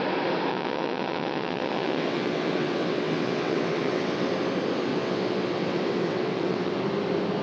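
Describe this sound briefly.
Airbus A320-214's CFM56-5B turbofan engines running at taxi idle as the airliner rolls past.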